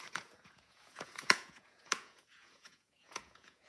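Folded paper and card being handled and set down on a wooden desk: a few sharp crackles and taps over a faint rustle, the loudest about one and a half seconds in.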